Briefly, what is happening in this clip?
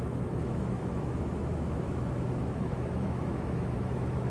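Steady in-flight drone of an Embraer ERJ145 at cruise, heard from inside the aircraft: the rear-mounted Rolls-Royce turbofans and the rush of air over the fuselage, with a low hum under an even roar.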